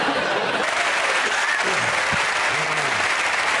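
Studio audience applauding, a steady wash of clapping with a few faint voices in it, cut off abruptly near the end.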